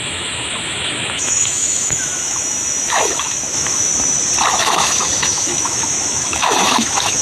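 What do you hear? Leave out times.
Water sloshing and splashing as a person wades and works a fish out of a fishing net in a shallow pool.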